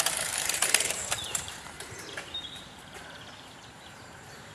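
Racing bicycle passing close by, its freewheel hub ticking rapidly for about a second and a half before fading away.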